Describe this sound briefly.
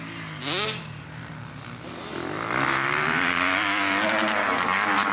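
Motocross dirt bike engines.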